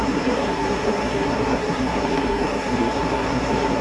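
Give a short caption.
Monarch 10EE lathe running steadily, its spindle turning a steel bar while the carriage slowly power-feeds the tool through a light finishing cut. It is an even hum with several constant tones, unchanged throughout.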